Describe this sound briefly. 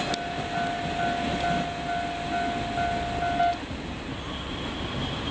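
Level-crossing alarm ringing steadily while a two-car KiHa 47 diesel railcar set rolls slowly past with its engines running.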